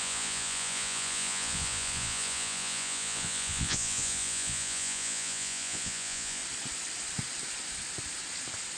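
A small spring-fed waterfall and stream trickling and splashing over rocks in a steady hiss, with a few faint knocks, the clearest about three and a half seconds in.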